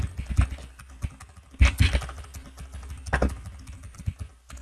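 Typing on a computer keyboard: a run of irregular key clicks, with a few louder keystrokes about two seconds in and again a little past three seconds.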